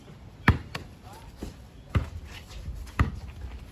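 A basketball being dribbled on a concrete driveway: a run of sharp bounces, roughly one every half second to a second, some much harder than others.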